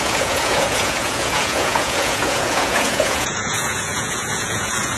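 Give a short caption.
Hail and heavy rain pelting down, a loud dense steady hiss and patter.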